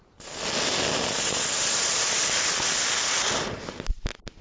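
A small firework hissing steadily as it sprays for about three seconds, then fading. Near the end come three sharp firecracker bangs in quick succession.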